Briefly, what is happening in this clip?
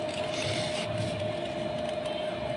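Scissors snipping through folded golden paper.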